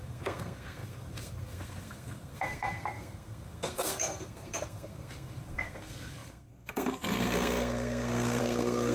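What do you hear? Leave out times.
Clicks and clinks of a portafilter and glass shot cups being handled on a stainless espresso machine.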